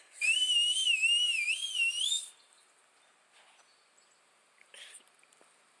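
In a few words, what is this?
human whistle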